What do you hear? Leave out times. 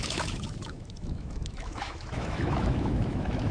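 Wind on the microphone over small waves lapping in shallow water.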